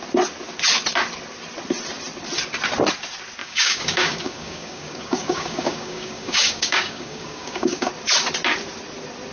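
Blue painter's tape being pulled and torn off the roll and pressed down over a sheet of cardboard by hand: a dozen or so short, sharp rips and rustles at irregular intervals.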